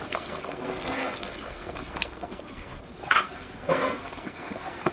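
Fish curry bubbling at a boil in a large wok as garam masala paste is tipped in from a bowl, with steady bubbling and small crackles. Two short, louder sounds come about three and four seconds in.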